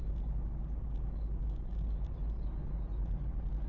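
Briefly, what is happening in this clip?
Steady low rumble of a moving car's engine and tyres on the road, heard from inside the cabin through a dashcam's built-in microphone, with a few faint ticks.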